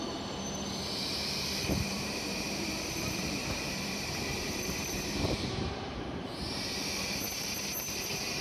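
E7 series Shinkansen train rolling slowly into the platform and braking toward a stop, with a steady hum and a high-pitched squeal that fades briefly about five and a half seconds in and then returns.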